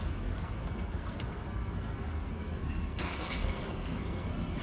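Steady street traffic noise, a low rumble, with a short hiss about three seconds in.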